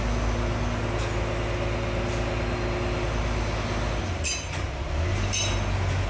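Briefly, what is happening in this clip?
Heavy diesel engine of a construction machine running steadily.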